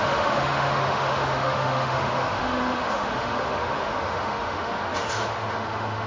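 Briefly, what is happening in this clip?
A 13 kW three-phase induction motor runs steadily with its hum and cooling-fan whine.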